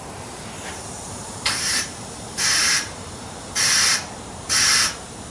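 Compressed-air blow gun giving four short hissing blasts of air, about a second apart, into an automatic transmission's fluid passages during an air check.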